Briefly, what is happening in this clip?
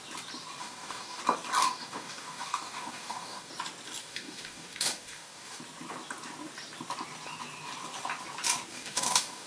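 Dog eating dry kibble from a bowl: faint, irregular crunching and sharp clicks of pellets against the bowl.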